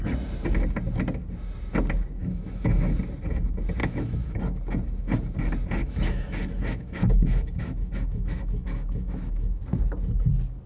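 A braided stainless supply-line nut being threaded by hand onto a chrome quarter-turn stop valve, giving many small irregular clicks and rubbing sounds of metal on metal, over a steady low hum.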